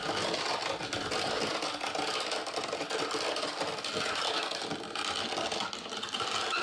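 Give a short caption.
Hand-cranked meat grinder turning, with a steady run of clicking and scraping as roasted terebinth (menengiç) paste is worked through it for menengiç coffee.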